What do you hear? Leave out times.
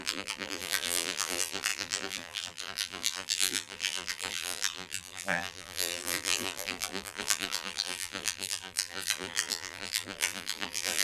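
Close-miked chewing of peeled roasted bamboo shoots: a dense, fast run of wet mouth clicks and smacks.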